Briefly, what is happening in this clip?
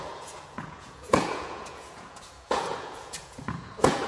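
Tennis rally in a large indoor hall.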